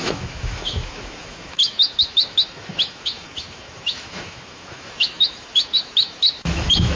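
Baby chick peeping in quick runs of short, high, downward-sliding peeps. There is a brief rustling noise at the start and again over the last second and a half.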